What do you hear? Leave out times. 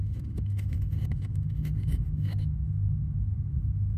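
Metal prying tool tapping and scraping against oyster shells on a rock, in irregular clusters of sharp clicks, over a steady low rumble.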